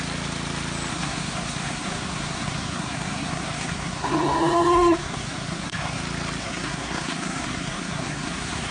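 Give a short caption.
Mini DC-motor water pump humming steadily as it runs.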